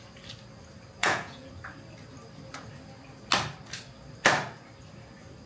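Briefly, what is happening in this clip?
Cleaver chopping through a rooster on a chopping board: five sharp, heavy strokes at uneven intervals.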